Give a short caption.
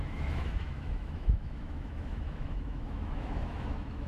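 Car running along a street, heard from inside the cab: a steady low engine and road rumble.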